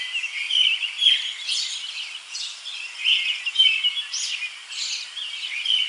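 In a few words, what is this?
bird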